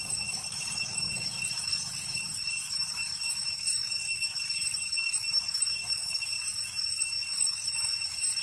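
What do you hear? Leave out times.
Steady, unbroken high-pitched insect drone in several even tones, typical of a cicada chorus.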